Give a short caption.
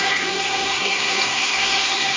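Seven-spindle Leadermac LMC-723CM four-sided planer-moulder running under load, its cutter heads planing and profiling a wooden workpiece. The cutting noise sits over a steady whine from the spinning spindles.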